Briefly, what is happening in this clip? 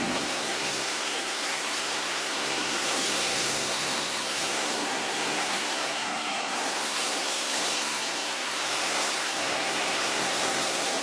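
Pressure washer jet spraying water onto a car's paintwork, wheel and windscreen, a steady loud hiss of spray while rinsing off ceramic foam.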